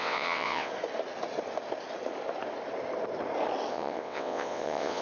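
Longboard wheels rolling fast over asphalt: a steady rumble, with a run of sharp clacks from cracks and seams in the pavement between about a half and one and a half seconds in.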